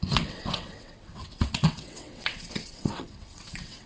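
Boning knife cutting and scraping around the bone of a raw lamb leg, with soft, irregular clicks and wet handling noises as the meat is pulled back from the bone.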